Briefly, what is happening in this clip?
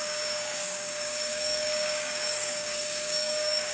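Vacuum cleaner running steadily through a hose with a nozzle attachment drawn over a cat's fur: a continuous rush of air with a steady whine.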